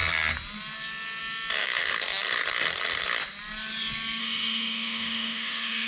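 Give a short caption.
Small corded rotary tool running with a small bit, a steady whine for a long stretch.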